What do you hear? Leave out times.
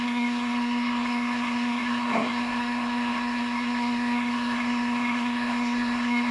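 Dremel 3D40 3D printer's fans and motors running with the extruder heated: a steady hum with higher whines over a soft rush of air.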